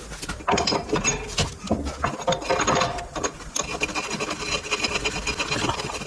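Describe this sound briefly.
Irregular metal clanks and knocks as steel locking pins are fitted back into a Goldhofer low-bed trailer's extension while it is reset to normal vehicle width.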